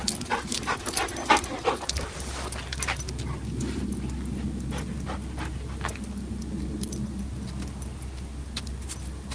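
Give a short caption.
A dog's collar tags jingling and its claws clicking on pavement as it walks, heard as flurries of small light clicks.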